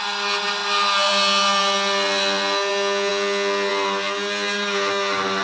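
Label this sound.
multi-tool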